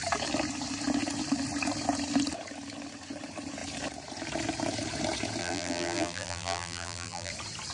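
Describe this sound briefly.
Tap water running and splashing into a plastic basin of water while vegetables are rubbed and rinsed by hand under the stream.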